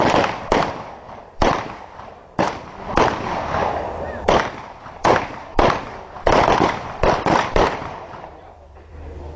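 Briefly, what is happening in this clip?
Handguns fired by several shooters along a firing line: an irregular string of many sharp pistol shots, sometimes two or three in quick succession, each trailing off in a short echo.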